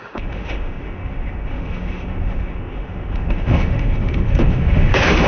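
Car road and engine rumble heard from inside the car, growing louder, with a couple of knocks, then a loud crash about five seconds in as the car collides with another vehicle.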